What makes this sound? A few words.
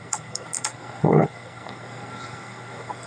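computer mouse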